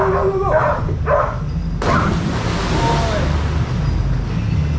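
A dog barking and yipping excitedly, then about two seconds in a sudden big splash as a Belgian Malinois lands in the dock-diving pool, the water noise trailing off over the next second or two.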